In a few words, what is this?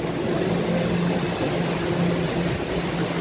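subway train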